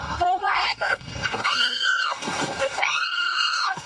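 A woman speaks briefly, then shrieks twice, each a long high-pitched cry held steady before it drops away, while water splashes around her as she ends up in the canal.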